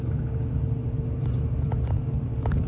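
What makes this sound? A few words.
plastic handling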